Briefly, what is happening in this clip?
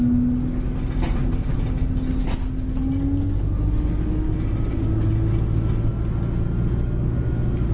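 Alexander Dennis Enviro200 single-deck bus heard from inside the saloon, its engine and drivetrain running steadily.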